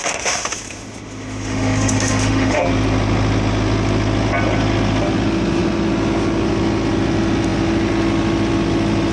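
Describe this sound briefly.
Excavator-mounted hydraulic log splitter forcing its blade through wood rounds over a steady engine drone, the wood cracking and splintering in bursts a couple of times.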